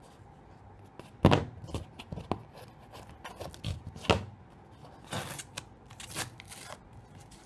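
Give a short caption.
Cardboard box and plastic wrapping being torn open and handled: a run of irregular rips, rustles and scrapes.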